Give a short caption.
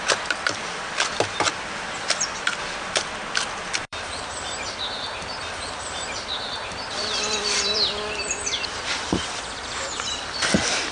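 Short sawn log rounds knocking and clacking against each other as they are handled and set into a clay bed for a cordwood wall.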